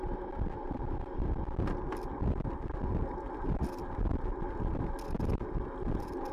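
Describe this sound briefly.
Wind buffeting the microphone of a camera mounted on a moving cycle, over a steady hum of tyre and road noise.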